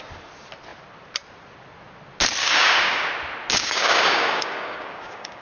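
Two rifle shots from an AR-15-style rifle fitted with a suppressor, about a second and a quarter apart. Each shot is followed by a long echo that dies away over about a second. A few faint clicks come before the shots.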